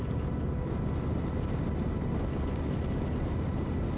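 Harley-Davidson V-twin motorcycle engine running steadily while riding at cruising speed, a dense low rumble.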